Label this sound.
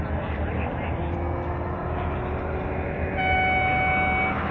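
rally car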